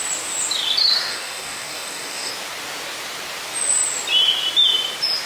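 Woodland songbirds singing in two short bursts of high chirps and trills, one about half a second in and another around three and a half to four and a half seconds in, over a steady background hiss.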